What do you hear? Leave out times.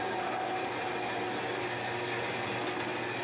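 Delta 4 x 6 inch horizontal metal-cutting band saw running with a steady motor hum.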